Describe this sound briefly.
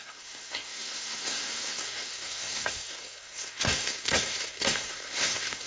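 Bamboo being cut and cracked with a blade.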